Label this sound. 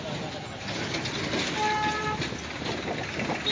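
police siren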